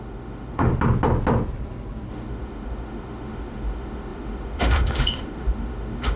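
Four quick knocks on a panelled door, then about three seconds later softer rattling and a few clicks as the door is unlatched and opened.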